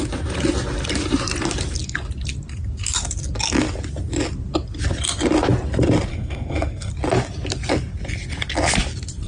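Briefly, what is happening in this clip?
Crinkling and crunching of Pokémon booster pack foil wrappers and cards being handled close to the microphone, with irregular sharp clicks.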